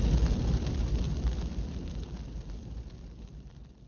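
Fire crackling with many small pops, fading out steadily to near silence.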